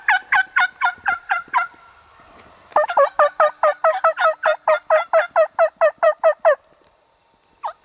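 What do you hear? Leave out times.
Turkey yelping.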